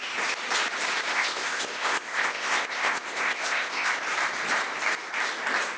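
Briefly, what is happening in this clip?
Audience applauding: many people clapping at an even level.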